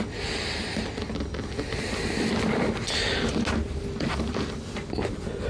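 Fingers scratching and tapping on the back of a gaming chair, an uneven scraping rustle with small sharp knocks, the loudest about three and a half seconds in.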